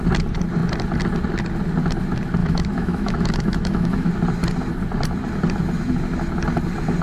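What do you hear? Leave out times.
Cummins M11 inline-six diesel in a Freightliner FLD112 running steadily at highway cruise with an even exhaust drone, pulling a 58,000-pound steel coil. Scattered sharp clicks sound over it throughout.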